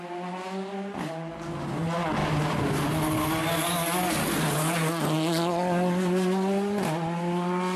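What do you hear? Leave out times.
Ford Fiesta R5 rally car's turbocharged 1.6-litre four-cylinder engine driven flat out, its pitch climbing and breaking over and over through rapid gear changes on several passes, with tyres squealing through the tight bends.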